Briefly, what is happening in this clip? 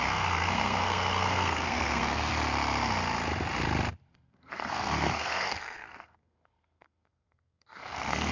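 Hychika 20V cordless reciprocating saw with a wood blade cutting through tree roots at ground level, in three runs.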